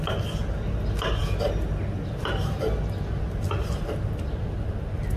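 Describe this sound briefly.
Large kitchen knife chopping firm white vegetable into cubes on a thick round wooden chopping block.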